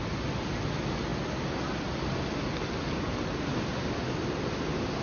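Intercity coach rolling slowly into the terminal: a steady, even rush of engine and tyre noise on the wet ground, growing slightly louder as it comes closer.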